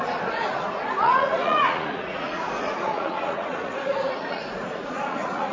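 Spectators chattering, many voices overlapping, with one voice calling out louder, its pitch rising and falling, between about a half and one and a half seconds in.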